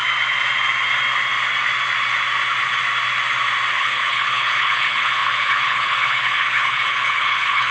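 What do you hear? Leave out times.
ESU LokSound sound decoder in an HO-scale ScaleTrains GE AC4400CW playing the dynamic brake sound through the model's onboard speaker: a steady whine from the dynamic brake grid blowers over the running diesel.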